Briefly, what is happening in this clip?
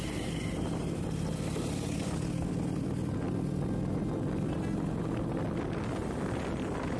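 Motorcycle riding along a road: the engine running steadily under a constant rush of wind over the microphone.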